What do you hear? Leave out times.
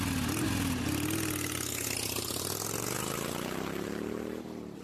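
Motorcycle engine revving, its pitch rising and falling several times.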